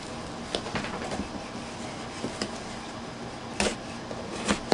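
Cardboard shipping box being cut and worked open with a folding knife: scattered scrapes, taps and clicks against the box, with a sharper knock near the end.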